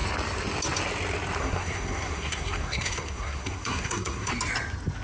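Footsteps crunching on a gravel lot at an irregular pace, over a low steady rumble.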